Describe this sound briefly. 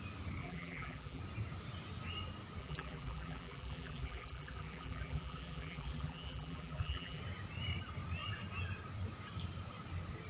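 Steady insect chorus, several unbroken high-pitched trills layered together, with scattered short chirping calls over it.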